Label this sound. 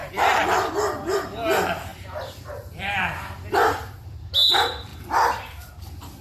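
dog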